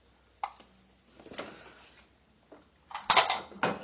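Plastic toy dishes and a toy coffee pot knocking and clattering on a plastic toy kitchen counter. There is a sharp knock just over half a second in, a softer clatter a second later, and the loudest cluster of knocks near the end.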